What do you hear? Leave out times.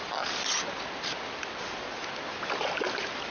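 A small river flowing steadily.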